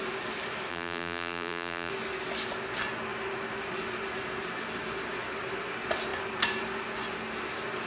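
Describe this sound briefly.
Frying pan being jerked and tossed to flip a thin blin. Several pairs of short knocks and slaps sound as the pan moves and the pancake lands back in it.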